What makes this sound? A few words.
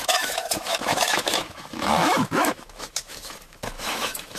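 car engine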